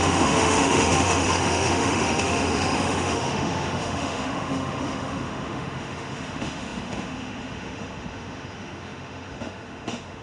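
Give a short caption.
TCDD DE 24 diesel-electric locomotive running past with its passenger coaches.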